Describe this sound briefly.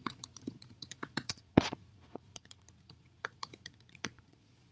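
Typing on a computer keyboard.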